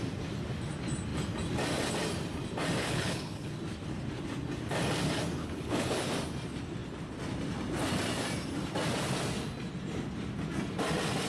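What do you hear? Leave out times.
Freight train boxcars rolling past close by.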